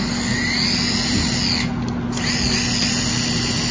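Team Associated SC28 RC truck's small electric motor and drivetrain whining as the throttle is applied with the truck held off the ground, wheels spinning free. The pitch rises and falls with the throttle; the motor cuts out briefly about halfway, then spins up again.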